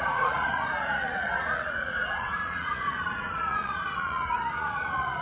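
Several police car sirens wailing at once, their rising and falling tones overlapping out of step with one another.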